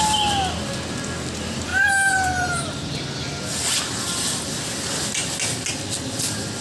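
Kitten meowing twice, short high-pitched calls that fall in pitch at the end, the second one louder. Three sharp clicks follow a little past the middle.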